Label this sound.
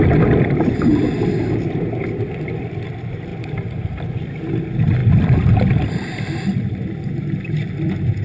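diver breathing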